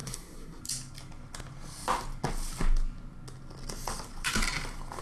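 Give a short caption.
Hands handling and opening a sealed hockey trading-card box: scattered taps, knocks and rustling scrapes of the box and its wrapping, over a faint steady low hum.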